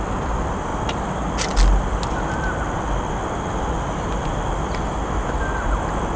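Steady outdoor background noise with faint short bird chirps, a few sharp clicks and a low thump about one and a half seconds in.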